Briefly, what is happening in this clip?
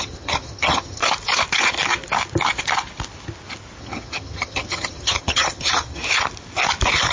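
A red spatula stirring and scraping a flour-like powder in a yellow plastic bowl.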